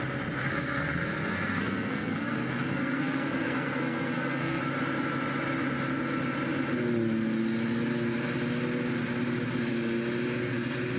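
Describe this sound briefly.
Claas Jaguar 900 self-propelled forage harvester and a Fendt Vario tractor with its silage wagon running steadily while chopping grass, a loud continuous engine drone with a deep hum.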